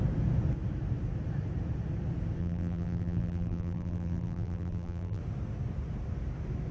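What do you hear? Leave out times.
Airliner cabin noise on descent.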